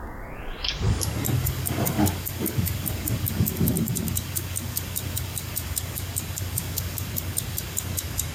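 Waltham 15-jewel pocket watch movement ticking steadily and faintly, about five ticks a second. The run of ticks begins about half a second in, after a single duller tick at the start.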